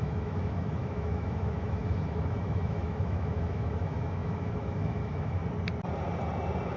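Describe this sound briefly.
A vehicle running: a steady low rumble that stays even throughout, with no breaks.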